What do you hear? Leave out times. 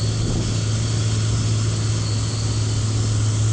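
Diesel engine of a Hino truck working hard up a grade, a steady low drone under road noise.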